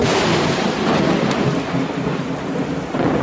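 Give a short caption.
Steady heavy rain.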